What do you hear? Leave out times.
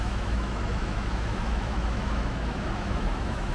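Road traffic passing on a wet roadway inside a concrete underpass: steady tyre and engine noise.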